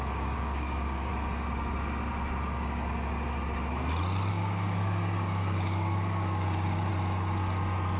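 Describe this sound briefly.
Oliver 1650 tractor's six-cylinder diesel engine running steadily while driving through mud.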